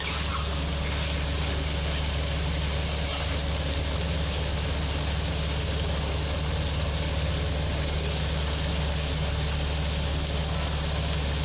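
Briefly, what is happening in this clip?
Chicken pieces sizzling in oil in a metal wok, with a metal spatula scraping and clicking against the pan as they are stirred.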